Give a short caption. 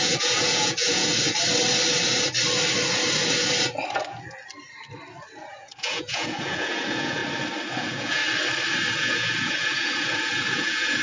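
Compressed-air blow gun hissing.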